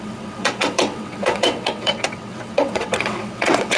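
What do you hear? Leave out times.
Sewing machine mechanism giving sharp clicks in short irregular runs as the needle is worked through its positions, checking that it now clears the metal on all sides.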